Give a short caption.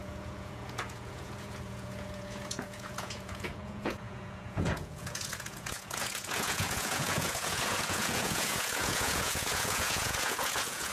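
Garbage truck's hydraulic compactor running with a steady engine-and-pump hum while the packer blade crushes the load in the hopper, with two long spells of dense crackling and crunching as things break under it.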